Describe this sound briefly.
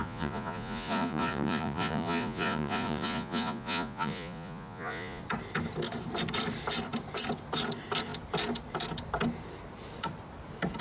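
Ratcheting hand screwdriver clicking in rapid runs as its handle is turned back and forth, driving wood screws into the slats of a plywood record crate.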